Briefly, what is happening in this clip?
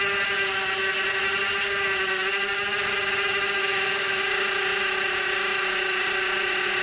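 ZMR250 racing quadcopter's brushless motors and propellers whining steadily in flight, heard close up through the onboard camera.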